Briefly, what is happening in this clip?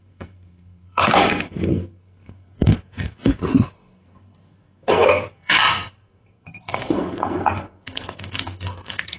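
Kitchen handling noises: a few knocks and clinks of a jar and utensils being picked up and set down, some of them sharp.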